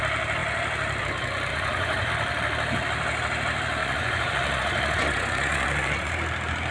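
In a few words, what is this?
tractor engine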